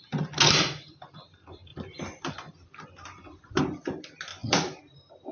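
Metal clicks and knocks from the two halves of a stainless-steel Europa cylindrical door knob lock being fitted together through the door and its latch, with a loud knock about half a second in, two more around three and a half and four and a half seconds in, and lighter ticks between.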